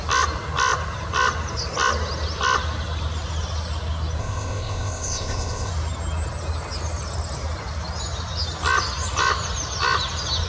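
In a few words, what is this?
corvid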